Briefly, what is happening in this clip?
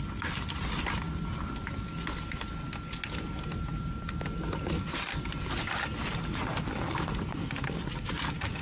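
Young sulcata tortoises eating carrot pieces: faint, irregular crunches and clicks of biting, mixed with newspaper crinkling under their shells and feet.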